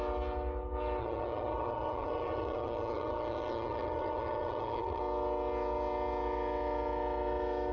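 Canadian Pacific diesel locomotive's air horn sounding a long, loud multi-tone chord, with a brief dip about half a second in, as the locomotive approaches. The horn cuts off near the end.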